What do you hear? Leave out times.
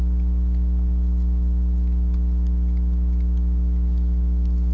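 Scissors snipping through a molded bra's fabric and strap, heard as a few faint scattered clicks over a steady low electrical hum.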